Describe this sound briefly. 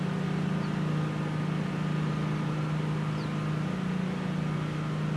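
Darley STH-10 dual-tone mechanical outdoor warning siren sounding a steady alert tone. It holds a low pitch with a slight waver.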